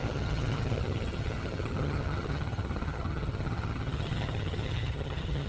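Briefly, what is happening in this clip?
MH-60S Sea Hawk helicopter running, with the rotor downwash buffeting the microphone in a heavy, rumbling din.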